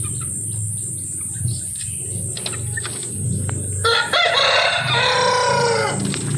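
A rooster crowing once, about halfway through: a drawn-out call of about two seconds that drops in pitch at the end. A low steady hum and a high even hiss run underneath.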